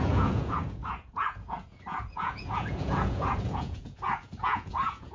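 Penned dogs barking over and over, about three barks a second. A low rumble sits under the barking in the first second.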